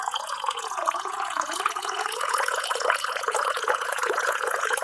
pouring water into glass
Poured water into a cup for your needs. Recorded with a ZOOM H2N.
liquid, pour, pouring, water